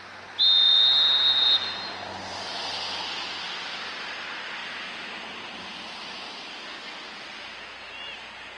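Referee's whistle blown in one long, steady blast of about a second, followed by a steady wash of noise.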